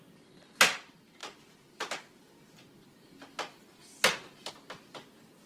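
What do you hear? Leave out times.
Irregular sharp knocks and clicks at an office desk, about a dozen, four of them loud: a computer mouse being banged and clicked on the desk because the fluff stuck under it stops it tracking.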